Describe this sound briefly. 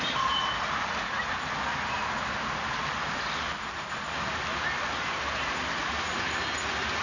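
Miniature live-steam locomotive on a raised track approaching with passengers aboard.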